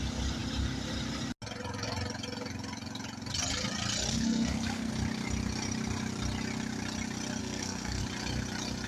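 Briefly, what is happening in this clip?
Motorboat engine running steadily.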